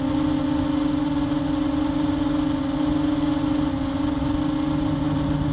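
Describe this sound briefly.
Hubsan H501S quadcopter's brushless motors and propellers buzzing steadily, heard close up from the camera mounted on the drone.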